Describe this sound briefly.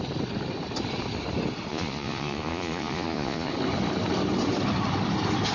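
Vintage FS electric locomotive rolling slowly past, with wheel, rail and running-gear noise.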